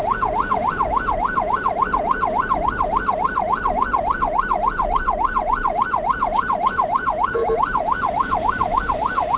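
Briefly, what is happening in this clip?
Ambulance siren running on a fast yelp.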